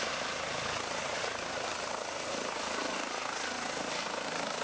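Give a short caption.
Eurocopter EC135 rescue helicopter taking off: its turbines and rotor running loud and steady, with a high turbine whine, as it lifts from the grass and climbs away overhead.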